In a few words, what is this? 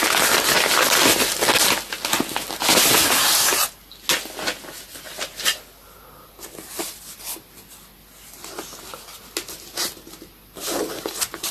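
packaging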